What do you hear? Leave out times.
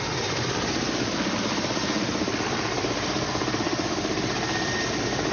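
Loud, steady running of a Mi-8-type twin-turbine helicopter taxiing on the ground: rotor blade chop over the engines' turbine hum, with a faint high whine.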